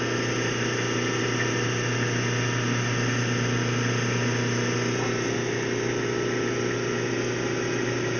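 Steady electrical hum of a running argon-ion laser setup: the three-phase rotary phase converter and the laser's power supply, with the hum strongest at a low pitch and a thin hiss above it. The laser tube is running at under half its full current.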